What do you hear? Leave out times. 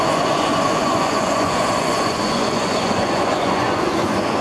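Electric street trams running past close by on street track, with a steady high-pitched whine as they pass.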